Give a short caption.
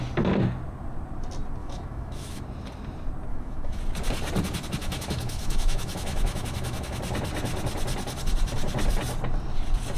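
Rapid back-and-forth hand rubbing strokes on the wooden limb of a 1967 Ben Pearson Sovereign Mace recurve as its old polyurethane finish is worked off.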